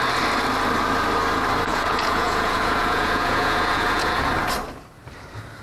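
Fiat Mobi engine idling steadily, with a few light clicks, then cutting off abruptly to dead silence near the end.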